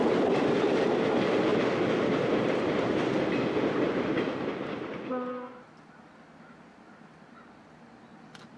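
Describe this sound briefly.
Diesel passenger train of stainless-steel cars approaching and passing close by: a steady engine drone and clicks of wheels over rail joints build into a loud rush of wheels on rail as the cars go by. It fades.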